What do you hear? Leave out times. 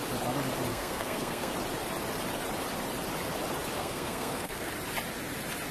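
Steady rushing of a shallow river flowing over rocks.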